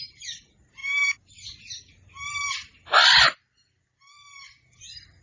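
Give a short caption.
Sulphur-crested cockatoos calling.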